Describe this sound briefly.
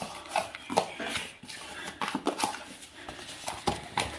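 Cardboard shipping box being opened by hand: its flaps pulled and rustled and the boxed product drawn out, with scattered scrapes, crackles and taps.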